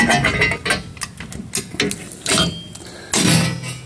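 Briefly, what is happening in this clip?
Irregular metallic clicks and clinks of hand tools on a drum brake's shoe adjuster as it is backed off a few turns to stop the shoes grinding on the drum; a few louder clinks ring briefly.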